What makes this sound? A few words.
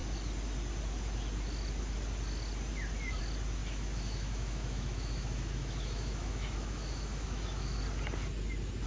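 cricket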